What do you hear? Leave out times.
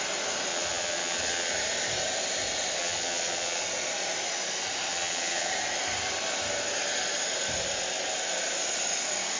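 Hair dryer running steadily: an even, unbroken whoosh of the fan and blown air.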